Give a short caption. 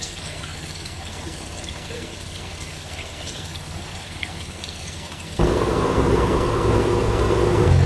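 Kitchen food-preparation noise: a steady haze.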